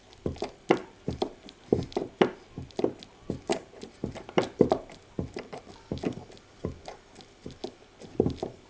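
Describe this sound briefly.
Short separate scraping strokes of hand metalwork on a ring band, growing denser, with one sharp click.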